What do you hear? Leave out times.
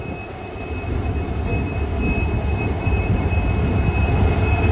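EMD diesel locomotive running light past at close range.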